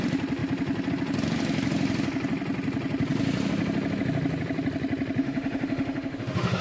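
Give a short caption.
Small off-road vehicle engine idling steadily close by, its pitch holding fairly even.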